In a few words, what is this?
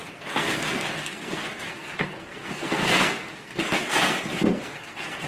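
plastic wrap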